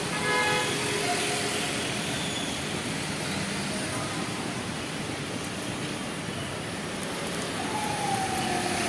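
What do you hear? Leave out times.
Busy city-street traffic noise, steady throughout.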